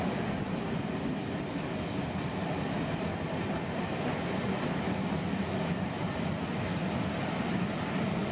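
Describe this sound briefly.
Passenger coaches rolling past on the rails: a steady rumble of wheels on track, with faint ticks now and then.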